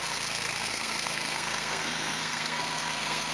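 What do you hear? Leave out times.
Irregular clatter.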